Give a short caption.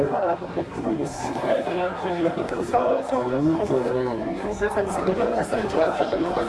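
Several people talking at once in steady, overlapping chatter.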